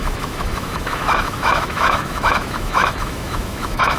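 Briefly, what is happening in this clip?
Airsoft rifle fire.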